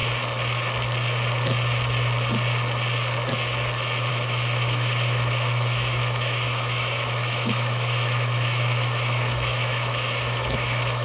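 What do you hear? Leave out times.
Maxtor DiamondMax 17 160GB 7200 RPM hard drive running with a steady low buzz, which is normal for this model, and a few faint scattered ticks.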